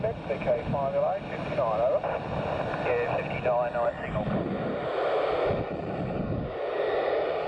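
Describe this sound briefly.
AO91 amateur satellite FM downlink on two metres, heard through a Yaesu FT-817's speaker: a steady rushing hiss with weak, garbled voices of amateur stations breaking through the noise.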